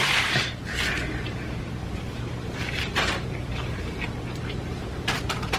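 Paper taco wrappers rustling and crinkling as they are handled. The loudest rustle comes right at the start, followed by scattered soft crackles near the middle and a quick cluster of them near the end.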